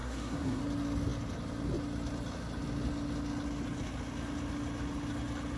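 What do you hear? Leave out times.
Elgin Pelican street sweeper running steadily, its engine and hydraulics giving a constant drone with a held whine, while the gutter broom turns and the dump hopper is raised.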